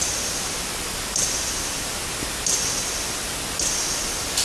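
Four faint, sharp clicks, evenly spaced about a second and a quarter apart, each trailing a brief hiss, over a low background hiss.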